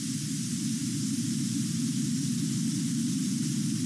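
Steady, unchanging hiss with a low hum beneath it: the background noise of the recording, with no distinct event.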